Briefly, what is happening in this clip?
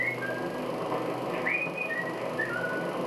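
A scattering of short, high whistled notes, many sliding in pitch, over a steady dense background noise, heard through a Super 8 film print's optical soundtrack.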